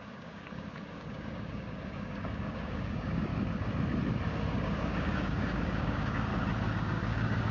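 HMMWV M998 Humvee's diesel V8 engine running as the vehicle drives up and passes close by, growing steadily louder until it is loudest near the end.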